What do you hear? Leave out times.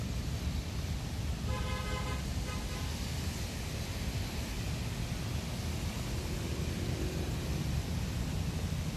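Wet city traffic running steadily past in the rain.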